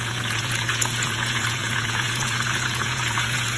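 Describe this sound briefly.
Breaded patties frying in hot oil in a pan.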